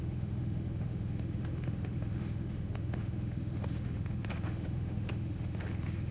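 A running engine hums steadily and low in the background. Over it come scattered short clicks and crackles, one sharper near the middle, from the campfire and a spatula working in a cast-iron skillet.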